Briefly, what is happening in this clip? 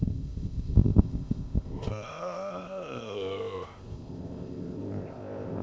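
Radio-controlled model airplane's motor.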